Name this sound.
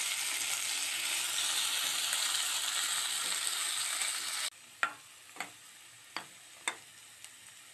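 frying pan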